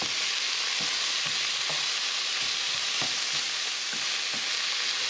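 Minced meat, bacon and onions sizzling in a non-stick frying pan, with a wooden spatula stirring and scraping through them in repeated strokes.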